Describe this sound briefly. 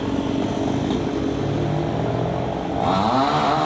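Petrol chainsaw running in a tree.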